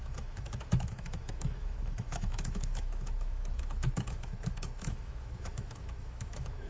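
Computer keyboard being typed on in quick, irregular runs of key clicks, over a steady low hum.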